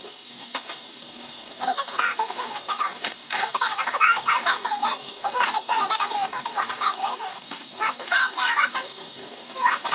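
Tap water running steadily into a stainless steel sink, splashing over crab pieces being rinsed by hand. From about one and a half seconds in, high wavering voice-like sounds come in over the water.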